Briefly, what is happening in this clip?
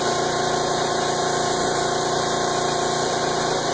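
Small tankless direct-air compressor running steadily.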